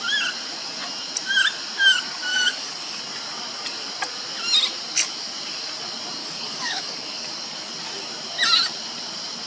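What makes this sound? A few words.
monkey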